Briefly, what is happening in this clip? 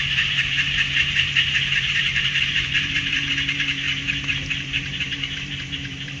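A dense, steady chorus of high chirring animal calls from the waterside, with a low steady hum underneath.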